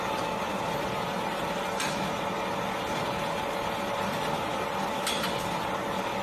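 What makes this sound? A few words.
machinery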